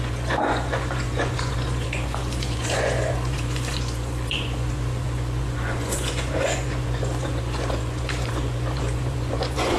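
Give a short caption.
Close-miked eating sounds: fingers pulling apart saucy cooked chicken, with wet chewing and mouth sounds.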